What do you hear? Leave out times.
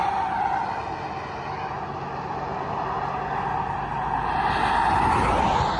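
A fire truck's sound fading as it drives away.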